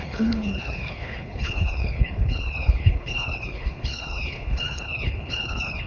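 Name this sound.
hawk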